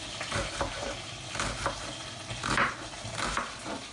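Hot oil sizzling steadily in a frying pan, with a utensil stirring and knocking against the pan several times, the loudest knock near three seconds in.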